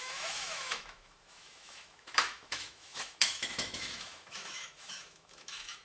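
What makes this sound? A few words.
drill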